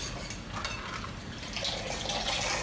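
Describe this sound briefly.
A cocktail thrown between two metal shaker tins.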